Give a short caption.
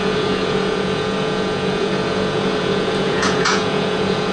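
Steady electrical hum made of several constant tones.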